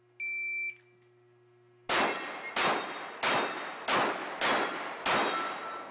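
A shot timer's start beep, then a pistol firing six rapid shots about two-thirds of a second apart at a Texas Star steel target, knocking its plates off.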